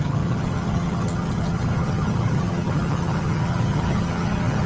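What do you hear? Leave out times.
A motor vehicle's engine running steadily at low speed.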